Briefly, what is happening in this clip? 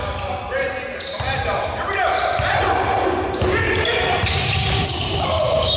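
Basketball dribbled on a hardwood gym floor during a drill, with several players' voices calling out over it, all echoing in a large gym hall.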